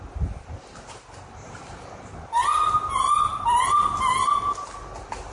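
Infant macaque cooing: a run of about four short, thin, whimpering coo calls a little before the middle, each rising briefly and then holding its pitch.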